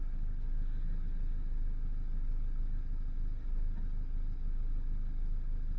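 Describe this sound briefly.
Lotus with a Milltek aftermarket exhaust idling steadily, heard close up at the tailpipes as a low, even rumble.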